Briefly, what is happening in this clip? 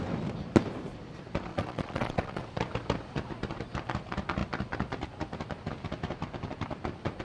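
Aerial fireworks.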